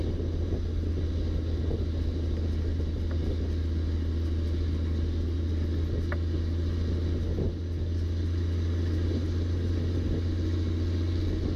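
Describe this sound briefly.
Peterbilt 359's Caterpillar 3406 straight-six diesel pulling steadily while hauling a 23-tonne load, heard from the trailer behind the cab as a loud, even, deep drone.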